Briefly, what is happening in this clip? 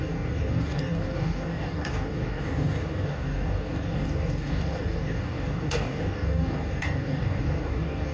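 Steady low hum with a few faint steady tones, broken by scattered light clicks and clinks, about a dozen in all.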